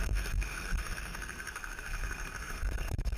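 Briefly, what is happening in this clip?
Suzuki DS80's small two-stroke single-cylinder engine running under way on a dirt bike, its revs rising and falling with the throttle. Wind buffets the helmet-mounted microphone, with low thumps from the ride.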